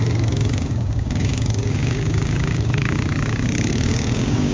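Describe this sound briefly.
ATV engine running close by at steady throttle.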